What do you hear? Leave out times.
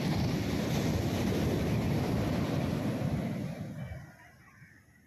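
Sea surf breaking and washing up the sand, with wind buffeting the microphone.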